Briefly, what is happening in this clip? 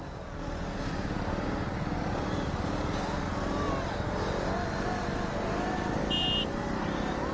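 KTM RC 125's single-cylinder engine revved hard.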